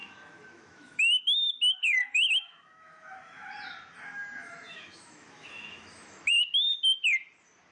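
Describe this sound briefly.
Orange-headed thrush singing.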